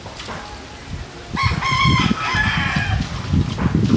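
A rooster crowing once, a call of about a second and a half starting a little before halfway, over low rumbling wind noise on the microphone.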